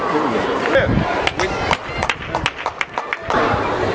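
A few people clapping by hand, a short irregular run of claps lasting about two seconds, over a murmur of crowd voices.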